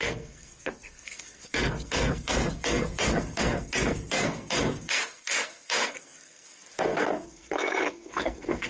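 Hammer blows on a steel punch driving the old wooden handle out of a hatchet head held in a vise. A few strikes open it, then a fast run of about three blows a second for three seconds, two more, a stretch of handling noise, and a last few blows near the end.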